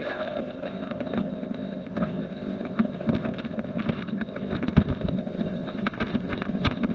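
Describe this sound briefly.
Cyclocross bike ridden fast over bumpy grass: a steady rush of wind on the action camera's microphone with frequent sharp rattles and knocks as the bike jolts over the ground.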